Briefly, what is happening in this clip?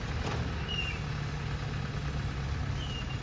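Hoa Mai light dump truck's diesel engine running while it tips a load of soil.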